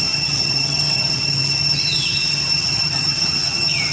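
Steady, loud, high-pitched insect buzzing, typical of a cicada chorus, with a call that falls in pitch repeating about every two seconds over a low rumble.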